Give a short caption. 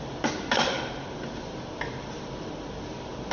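Wrench clinking and knocking against the steel pedal assembly of a Massey Ferguson combine as it is worked loose, in irregular metal knocks, a few of them loud.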